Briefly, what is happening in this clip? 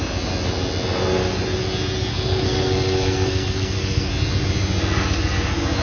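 Electric hair clippers buzzing steadily, their pitch shifting slightly as they cut.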